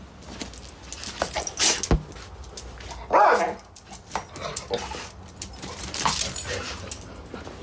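A dog gives one loud, sharp bark about three and a half seconds in, amid scuffling and light knocks from dogs scrambling after a balloon.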